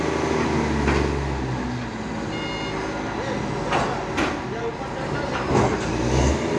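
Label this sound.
reach stacker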